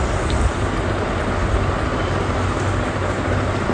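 A steady low hum, with the faint, soft sound of a metal spoon stirring a crumbly paneer and spice filling in a glass bowl.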